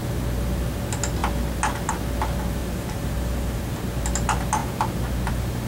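Light plastic button clicks in two quick clusters, one about a second in and another about four seconds in, over a faint steady hum.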